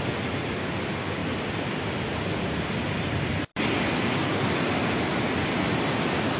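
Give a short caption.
Steady rush of a swollen, muddy river torrent pouring over boulders.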